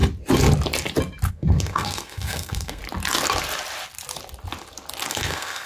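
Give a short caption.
Thick beaded crunchy slime being kneaded and stretched by hand: wet squishing with dense crackling and many small pops.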